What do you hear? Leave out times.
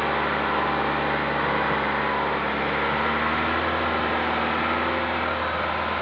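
Massey Ferguson 375 tractor's diesel engine running steadily under heavy load, trying to haul an overloaded sugarcane trolley out of soft field ground. Its pitch shifts a few times as the revs change.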